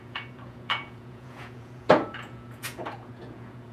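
A crown cap being pried off a glass beer bottle with a bottle opener: a few short metal-on-glass clicks and clinks, the loudest about two seconds in.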